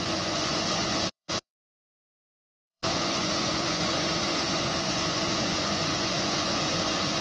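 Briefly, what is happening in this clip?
Fire engine running steadily at a fire scene: a constant engine hum under a loud rushing noise.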